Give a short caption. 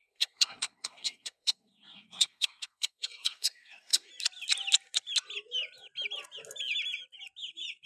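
Young chickens peeping in a rapid, continuous stream of short high chirps, with sharp clicks and knocks in the first part.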